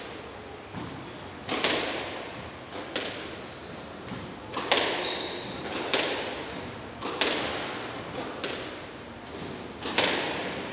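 Squash rally: the rubber ball smacked by rackets and slapping off the court walls, sharp hits roughly every one to one and a half seconds, each echoing in the enclosed court.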